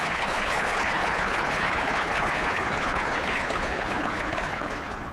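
Audience applauding, rising quickly at the start and dying away near the end.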